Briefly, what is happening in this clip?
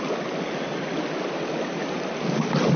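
Steady rush of a fast-flowing river.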